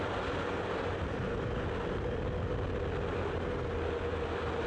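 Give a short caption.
Motorcycle engine running at a steady cruise under a rush of wind and road noise.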